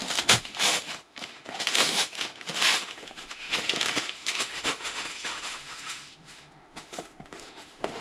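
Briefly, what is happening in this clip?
Gift-wrapping paper crinkling and tearing as a small wrapped box is unwrapped by hand, in irregular rustles and snaps.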